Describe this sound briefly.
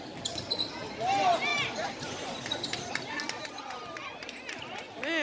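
Basketball bouncing on a hardwood gym floor during play, with spectators talking and calling out, all echoing in a large gym.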